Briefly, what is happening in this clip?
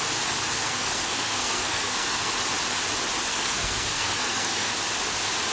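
Small waterfall cascading down a rock face into a pool: a steady, unbroken rush of falling and splashing water.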